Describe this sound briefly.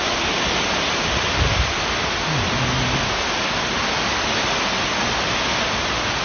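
Heavy rain pouring down in strong, gusty wind: a constant dense hiss.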